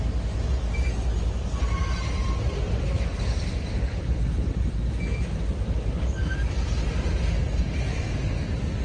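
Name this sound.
freight train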